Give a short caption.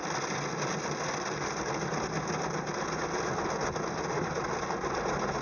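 Automatic car wash heard from inside the car: water spray and rotating brushes pounding on the body and windows in a dense, rapid, steady rush.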